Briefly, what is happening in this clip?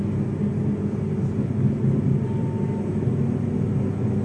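Z2N double-deck electric multiple unit Z 20781 running.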